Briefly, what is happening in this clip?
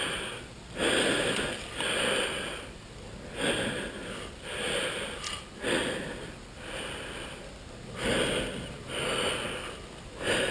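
A person breathing heavily close to the microphone.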